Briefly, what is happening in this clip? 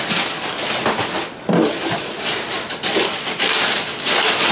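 Packaging being handled.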